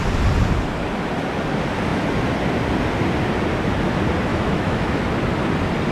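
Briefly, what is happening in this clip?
Ocean surf breaking and washing up a sandy beach, a steady rush of waves with wind on the microphone.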